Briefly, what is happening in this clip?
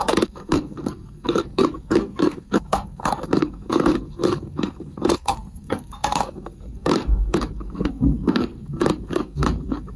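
Biting and chewing a dry, white, powdery block.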